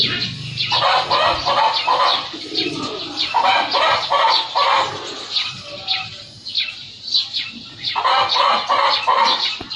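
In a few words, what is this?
bird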